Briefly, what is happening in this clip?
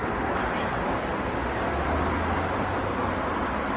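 Steady city street traffic noise, a continuous hum of passing vehicles with a low rumble underneath.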